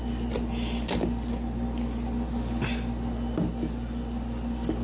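A handful of sharp knocks and clatters of kitchenware being handled, the loudest about three and a half seconds in, over a steady low hum.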